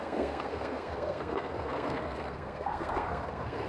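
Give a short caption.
Sea water washing and gurgling over shoreline rocks, with small irregular splashes throughout.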